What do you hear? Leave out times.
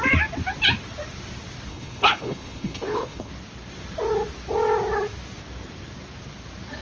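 Siamese kittens meowing faintly a few times while they wrestle a plush toy.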